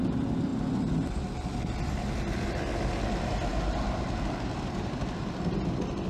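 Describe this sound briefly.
1940 American Flyer 559 K5 toy steam locomotive and its passenger coaches running on the track: a steady electric hum.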